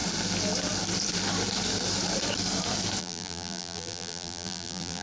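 Capsicum and onion sizzling in hot oil in a stainless steel kadai over a high gas flame, a steady hiss. A few light clicks of the metal spoon against the pan as it is stirred.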